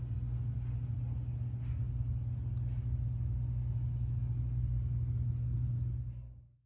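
Domestic cat purring close to the microphone: a steady, loud low rumble with a fine fluttering pulse, fading out near the end.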